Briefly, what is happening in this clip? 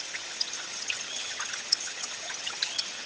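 Steady rain falling on grass and wet ground: an even hiss with many small, sharp drop ticks scattered through it.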